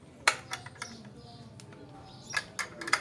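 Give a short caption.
Irregular sharp clicks, clinks and light knocks of a wrench on bolts and of wooden boards being handled, as a small motor is tightened onto a wooden frame.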